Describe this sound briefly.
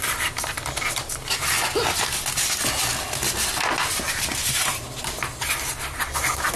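Paper booklet pages being handled and turned by hand: irregular rustling and crinkling with scattered light clicks.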